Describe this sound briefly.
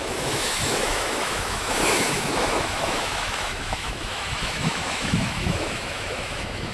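Wind on the microphone and the rush of the sea alongside a ship under way, heard on its open deck as a steady noise.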